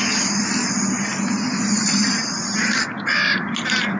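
Aerosol spray paint can spraying onto a wooden board: a steady hiss for about three seconds that then stops, followed by a few light clicks.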